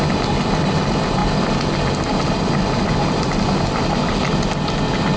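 Pot of water spinach (kangkong) at a rolling boil: steady bubbling and hissing.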